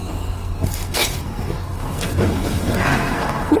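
Old fitted carpet being ripped up off the floor by hand: scattered tearing and rasping sounds, with one sharp rip about a second in.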